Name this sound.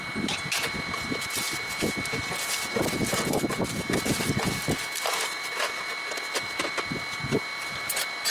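tool handling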